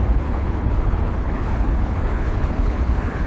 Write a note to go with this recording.
up on the city, it seems like all the noise is coming there, car traffic, factories, a few winter birds across the recording. PCM-M10, SP-TFB-2, binaural.